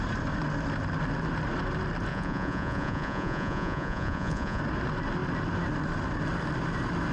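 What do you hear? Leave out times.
Motor vehicle engine noise, steady and continuous, with a faint wavering pitch running through it.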